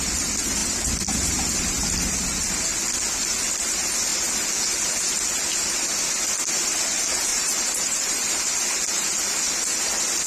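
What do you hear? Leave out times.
Heavy rain falling steadily on leaves, a plant pot and wet paving, with thunder rumbling.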